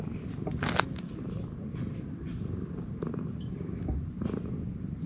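A cat purring steadily while being stroked, a low rapid rumble. A brief scratchy noise stands out about a second in.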